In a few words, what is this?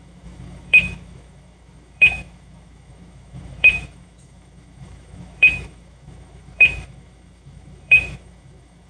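alarm panel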